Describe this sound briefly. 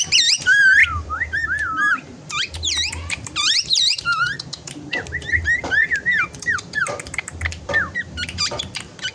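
Drongo singing a varied, continuous run of loud whistles, squeaks and quick rising and falling chirps.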